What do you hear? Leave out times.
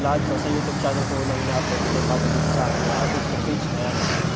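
Indistinct speech over steady road-traffic noise.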